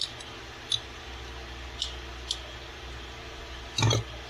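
Plastic parts of a Mastermind Creations Bovis transforming-robot figure clicking as a piece is worked to see whether it opens up: scattered sharp clicks, with a louder knock about four seconds in.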